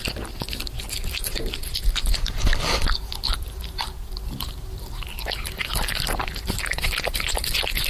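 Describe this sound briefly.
Toy poodle eating kibble from a plate, irregular crunching and chewing picked up very close by a microphone clipped to the plate.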